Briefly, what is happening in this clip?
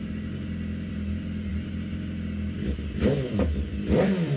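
Sportbike engine idling steadily.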